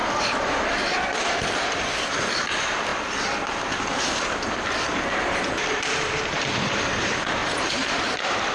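Ice hockey play heard from inside the goal: skate blades scraping and hissing on the ice, with sharp knocks of sticks and puck scattered throughout and indistinct players' shouts.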